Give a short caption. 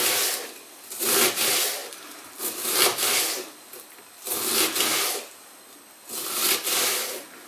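Chef's knife slicing down through a halved onion onto a plastic cutting board, cutting it into small dice.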